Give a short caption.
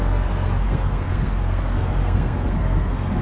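Strong wind buffeting the microphone, a loud, uneven low rumble, with a faint steady hum underneath.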